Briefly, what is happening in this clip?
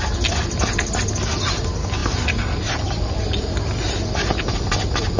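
Small plastic spoon scraping and clicking against a styrofoam takeaway food box as food is scooped out, a scatter of short scratchy ticks over a low steady rumble.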